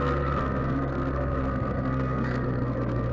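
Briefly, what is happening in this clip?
Motorcycle engine running steadily at road speed, heard loud and close from on board the bike.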